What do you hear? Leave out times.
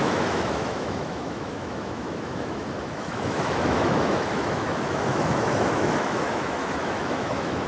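Ocean surf washing ashore in slow surges, with wind.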